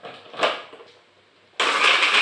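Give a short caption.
A few light clicks and knocks as the plastic blender jar is handled and set on its base.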